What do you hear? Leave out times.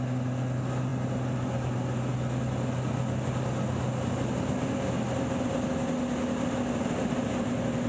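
Lycoming AEIO-580 six-cylinder aerobatic engine and propeller of an Extra 300, heard from inside the cockpit: a steady loud drone with a hiss of airflow.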